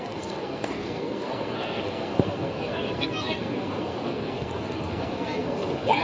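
Football stadium ambience from the pitch microphones: a low, steady murmur from the small crowd with faint distant shouts, and two sharp knocks of the ball being kicked, about four seconds apart.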